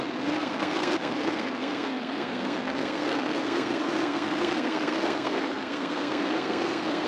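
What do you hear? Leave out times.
Motorcycle riding at road speed: heavy wind rush on the microphone over a steady engine drone.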